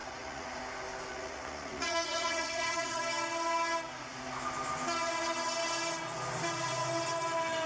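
WDP4D diesel locomotive passing close at speed: its EMD two-stroke V16 engine drones, and about one and a half seconds in its air horn starts sounding in long loud blasts that run on to the end, dropping slightly in pitch as the locomotive goes by.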